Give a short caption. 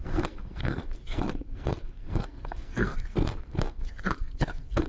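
Shaved ice coated with passion fruit pulp being bitten and chewed close to the microphone.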